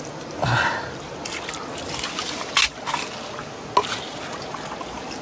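Hands rummaging through wet mud and tangled twigs and dead leaves in shallow water, with faint trickling and two sharp clicks a little over a second apart near the middle.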